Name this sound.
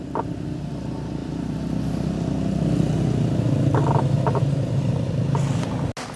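vehicle engine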